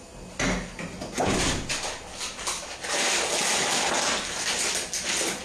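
Kitchen handling noises: a sudden bump about half a second in and a knock a second later, then rustling and light clatter from about three seconds on.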